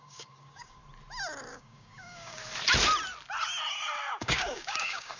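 A small dog yelps, and a heavy stomping thud lands about three seconds in. High wavering screams follow, with more sharp thuds near the end.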